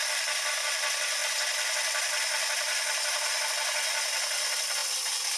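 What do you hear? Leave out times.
Bandsaw running steadily while its blade cuts slots into a small piece of wood.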